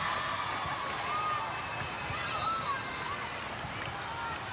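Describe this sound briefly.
Din of a large hall full of volleyball courts: a steady babble of many overlapping voices, with volleyballs being hit and bouncing on the floor. A few short high squeaks cut through now and then.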